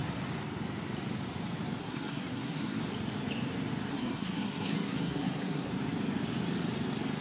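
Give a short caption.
Steady low rumble of background noise.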